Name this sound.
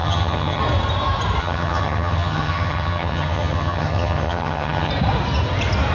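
basketball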